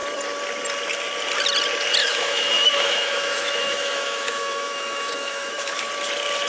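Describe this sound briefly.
Compact farm excavator running under load, its engine rumbling steadily, with several sharp knocks.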